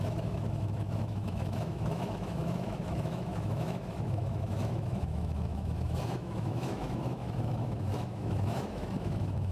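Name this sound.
car engine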